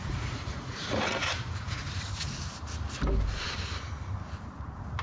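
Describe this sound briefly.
Small clicks, knocks and scrapes of hands working under a car's hood: the plastic oil filler cap being refitted and the dipstick reached for.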